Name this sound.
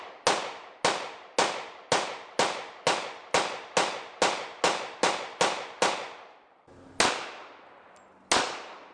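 pistol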